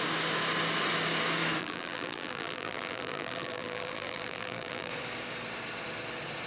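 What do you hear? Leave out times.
Diesel engines of a self-propelled forage harvester and a John Deere tractor pulling a silage wagon alongside it while chopping haylage.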